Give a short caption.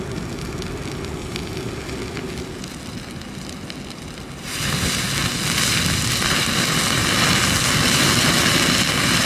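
Burger patty sizzling on a flat stone slab over a wood fire.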